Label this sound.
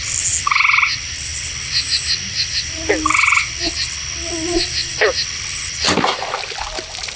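frogs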